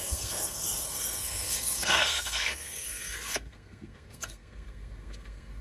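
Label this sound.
gas torch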